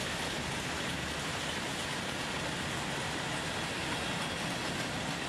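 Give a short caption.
A freight train rolling past: steady wheel-and-rail rumble with clickety-clack from covered hopper cars and boxcars.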